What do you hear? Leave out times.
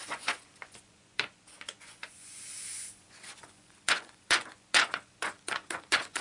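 Folded scrap paper being tapped with the fingers to shake loose embossing powder back into its jar.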